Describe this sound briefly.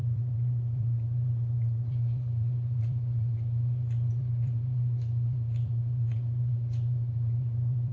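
A loud, steady low hum, with scattered crisp crunches and clicks of someone biting and chewing crispy fried chicken.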